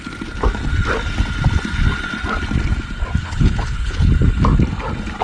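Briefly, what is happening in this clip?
Water running and splashing, used to rinse sand from a dog's mouth.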